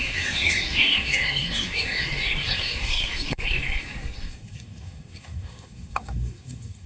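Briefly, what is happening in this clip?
A flock of many small birds chirping and twittering at once in a dense chorus, over a low background rumble.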